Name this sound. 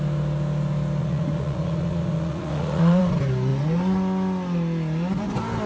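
truck engine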